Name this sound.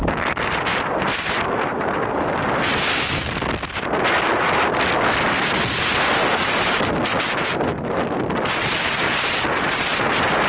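wind noise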